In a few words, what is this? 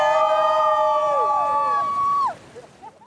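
crowd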